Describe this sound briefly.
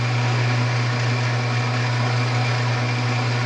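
Metal lathe running while a twist drill in the tailstock bores into hard steel hex stock. First a steady low hum with machine noise.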